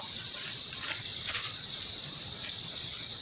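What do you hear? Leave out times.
An insect chirping in a faint, steady, high-pitched pulsed trill.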